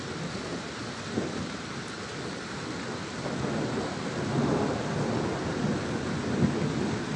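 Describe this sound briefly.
Thunderstorm.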